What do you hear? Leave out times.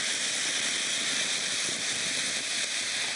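Ground fountain fireworks spraying sparks with a steady, loud hiss.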